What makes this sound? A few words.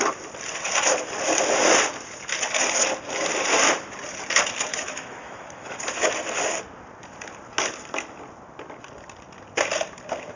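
snow shovel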